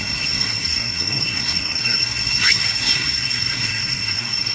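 A single short squeal rising sharply in pitch, about halfway through, typical of a long-tailed macaque. It sits over a steady high-pitched whine and a low outdoor rumble.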